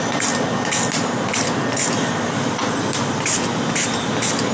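Tape being peeled off a freshly glued subwoofer dust cap: a string of short, sharp crackles at an irregular pace.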